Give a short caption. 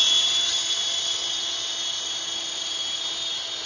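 Electric motor and rotors of a WL Toys V913 four-channel RC helicopter in flight: a steady high-pitched whine over a lower hum.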